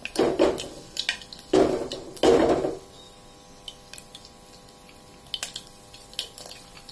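Peanuts tipped into hot oil in a steel pressure cooker in three short rattling bursts about a second apart, followed by scattered light pops of mustard seeds crackling in the oil.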